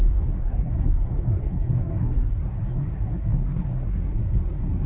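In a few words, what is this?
car road noise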